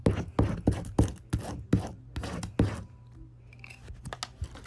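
Clear plastic protective film being peeled off and handled on a Cricut fabric cutting mat: an irregular run of sharp crackles and clicks, then a short rustling rush at the end.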